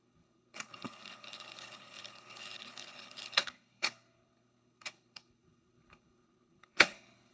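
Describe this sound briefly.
Old-recording surface noise: irregular sharp clicks and pops over a low steady hum.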